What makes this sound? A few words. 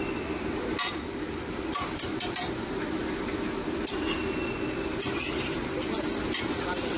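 griddle cooking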